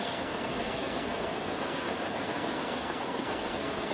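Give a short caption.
Covered hopper cars of a long freight train rolling past close by: a loud, steady rumble of steel wheels on rail with a running clickety-clack over the rail joints.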